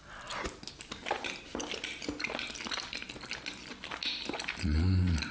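Close-up chewing of a crêpe with caramel and banana: soft wet mouth clicks throughout, with a short hummed "mmm" of enjoyment about five seconds in.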